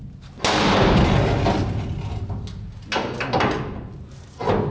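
A loud sudden bang about half a second in that dies away over a couple of seconds, followed by two shorter knocks.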